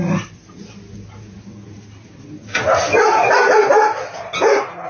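Golden retriever barking in a quick string of barks, starting about three seconds in.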